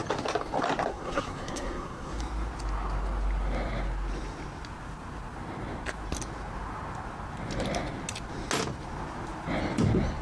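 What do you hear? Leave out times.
Metal keys and a pin-tumbler lock cylinder clinking and clicking as the cylinder is handled and taken apart with its key, with scattered sharp metallic clicks.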